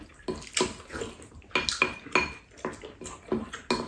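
Wooden spoons scraping and knocking against ceramic rice bowls as two people eat: an irregular run of short clicks and scrapes, a few of them ringing briefly.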